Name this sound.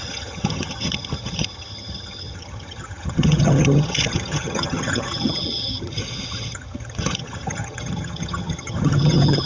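diver bubbles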